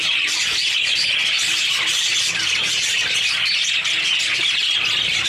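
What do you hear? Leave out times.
Many caged birds chirping and chattering at once: a steady, dense twittering with no pauses.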